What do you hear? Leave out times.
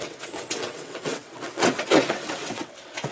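Cardboard box being handled and opened: flaps and sides scraping and rustling, with sharp knocks of cardboard against the bench and against other cardboard.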